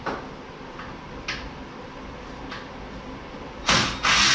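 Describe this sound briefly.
Scattered metal clinks and knocks of hand tools on the car.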